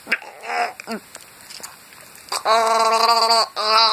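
A sharp tap, then two short squeaky vocal sounds that swoop in pitch. From about two and a half seconds in comes a loud, long held vocal tone with a slight waver, broken off just before the end: a voice making a wordless character noise, not speech.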